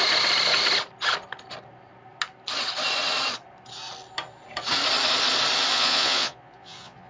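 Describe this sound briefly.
Power drill boring into a garden tractor's steel frame, run in bursts of a steady whine.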